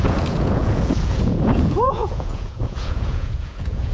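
Wind noise buffeting a body-worn camera's microphone as a skier descends through deep powder, with the skis rushing through the snow. A brief rising vocal exclamation comes about halfway through.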